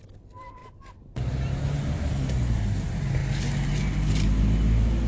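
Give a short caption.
A motor vehicle's engine running close by.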